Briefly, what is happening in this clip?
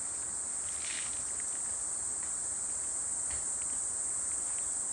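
Steady high-pitched insect chorus from the surrounding rainforest.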